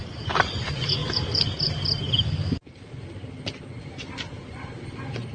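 Insects chirping at dusk in a steady high chorus, with a run of short louder chirps about four a second and a couple of handling clicks. About halfway through, the sound cuts off abruptly to a quieter background with a few faint ticks.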